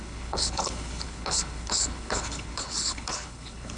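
Chalk writing on a chalkboard: a string of sharp taps about every half second, with faint scratching strokes between them, as figures are written.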